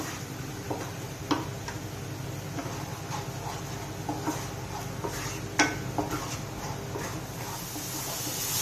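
Wooden spatula stirring thick onion-tomato masala in a non-stick kadhai, giving irregular light knocks and scrapes against the pan over a steady low hum, as the masala is fried until the oil separates.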